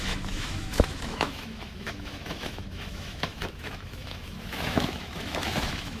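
Plastic shipping pouch crinkling and rustling as it is handled and opened, with scattered sharp clicks and a louder snap about a second in.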